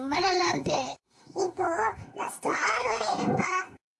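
A child's high-pitched voice singing in short phrases, with a brief pause a little after the first second; the singing cuts off abruptly at the end.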